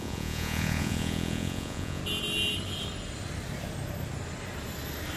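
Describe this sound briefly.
Busy city road traffic with a steady din of engines and tyres.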